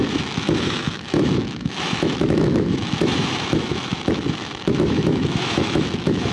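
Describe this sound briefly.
Aerial fireworks display: a dense, unbroken run of bangs and crackling star bursts.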